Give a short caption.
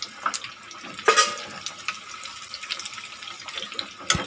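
Vermicelli-coated chicken kababs sizzling steadily as they deep-fry in hot oil in a pan.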